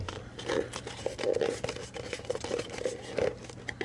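Rim of a paper coffee cup being rolled up with the thumbs, the paperboard crinkling and tearing in a run of small irregular crackles.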